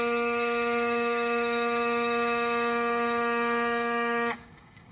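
Diesel locomotive's air horn sounding one long, steady blast on a single pitch. It cuts off sharply about four and a half seconds in. This is the signal that the train is about to leave the station.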